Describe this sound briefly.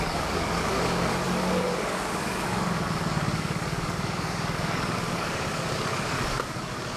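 Street traffic: cars driving past, a steady rush of engines and tyres that swells and fades as vehicles go by.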